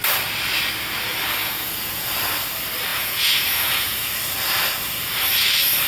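Airbrush spraying paint: a steady hiss that starts sharply just after the beginning and swells louder twice.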